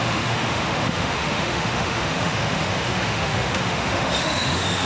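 A line of classic and muscle cars rolling slowly past, their engines and tyres making a steady wash of noise. Near the end there is a brief high-pitched squeal that falls in pitch.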